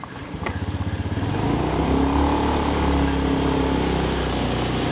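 A motorcycle engine running as the bike rides off. Its note builds about half a second in, then holds steady and loud.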